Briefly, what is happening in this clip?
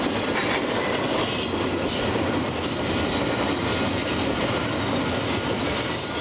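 Double-stack container freight train rolling past, its well cars and wheels running steadily over the rails.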